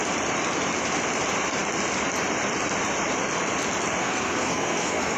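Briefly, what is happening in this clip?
Heavy rain falling steadily and splashing on a paved courtyard: a dense, even hiss with scattered sharper drop ticks.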